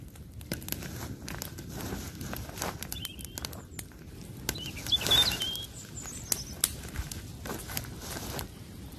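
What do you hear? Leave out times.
Campfire of dry sticks crackling, with irregular sharp pops and snaps throughout.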